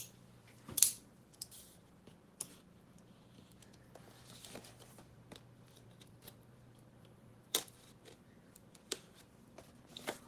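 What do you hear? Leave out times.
Cardboard box being cut open: a knife slitting the seal along the lid, with scattered sharp clicks and taps from handling the box.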